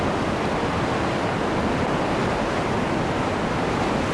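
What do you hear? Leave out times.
Swollen, muddy river in spate rushing over stones: a steady, loud roar of fast water.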